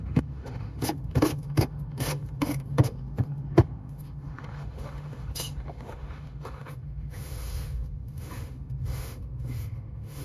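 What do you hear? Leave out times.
Ash and embers being scraped and swept off the lid of a metal cooking pot sunk in the embers of a clay oven: a run of short, irregular scraping strokes over a steady low hum.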